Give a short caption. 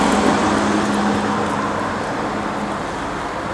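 Flip-flops slapping on a paved sidewalk as a few people walk.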